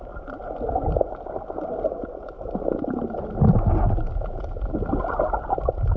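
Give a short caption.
Muffled underwater sound heard through a submerged camera.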